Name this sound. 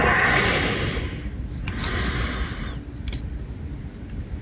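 folding knife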